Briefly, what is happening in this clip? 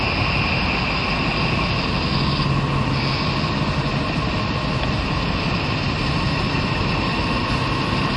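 Electric drive motors of a home-built Apollo sextant replica running as the mount slews.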